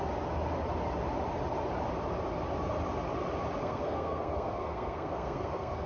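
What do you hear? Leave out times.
Steady cabin noise inside a Singapore MRT train carriage.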